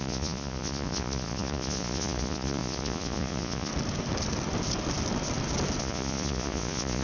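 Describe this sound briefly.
Steady wind rush over a helmet-mounted camera at road speed.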